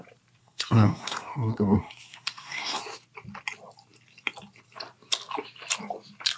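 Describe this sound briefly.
Close-up biting and chewing of a TOGO's Triple Dip sandwich, a dipped sandwich roll, with many sharp mouth clicks and smacks.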